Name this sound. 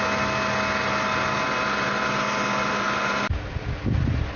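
mechanical hum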